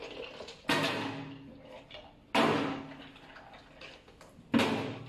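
Small pieces of ice shaken out of an ice bag clattering into a stainless steel sink, in three separate bursts, each dying away over about a second.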